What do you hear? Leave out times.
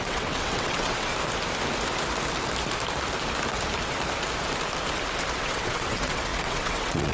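Steady rain falling.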